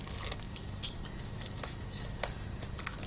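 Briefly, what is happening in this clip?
Light clicks, taps and rustles of paper card stock being handled and fitted together by hand.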